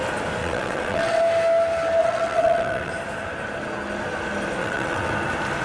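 Manchester Metrolink Bombardier M5000 tram running past on street track, a steady rumble of wheels on rail and traction equipment. About half a second in, a clear steady tone rises above it and holds for nearly two seconds.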